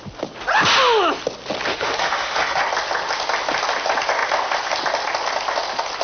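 A loud, brief shout falling steeply in pitch about half a second in, followed by a steady crackling clatter like applause that fades near the end.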